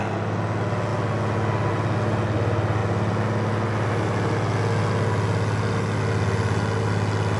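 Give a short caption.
Heavy diesel farm machinery running steadily.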